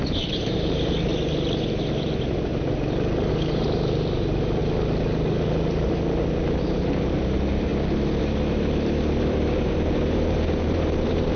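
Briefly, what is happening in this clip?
Go-kart engine running hard, heard from on board, its pitch rising and falling with the throttle through the laps. Several short bursts of tyre squeal come in the corners.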